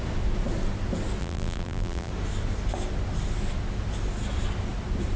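Marker pen drawing on a whiteboard: a string of short, faint strokes, with a small tap about two and a half seconds in.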